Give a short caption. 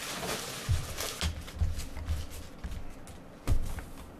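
Light handling noises of a sealed trading-card box and a box cutter: scattered knocks and clicks with soft rubbing.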